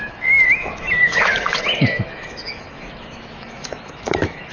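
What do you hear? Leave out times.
Songbirds singing short warbling phrases, with a few sharp knocks.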